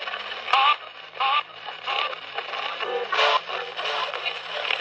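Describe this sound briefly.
Spirit box sweeping through radio stations, played through a speaker box.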